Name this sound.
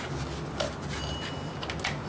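hand tool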